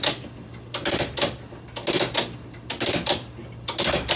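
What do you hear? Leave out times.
Clockwork motor of a Hornby wind-up 0-4-0 toy locomotive being wound.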